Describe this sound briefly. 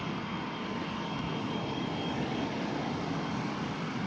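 Delta Connection Embraer E175 regional jet's twin GE CF34 turbofans running as it rolls past on the runway.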